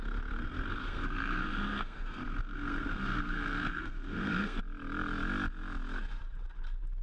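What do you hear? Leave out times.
Dirt bike engine revving hard on a steep sand hill climb, its revs rising in several surges.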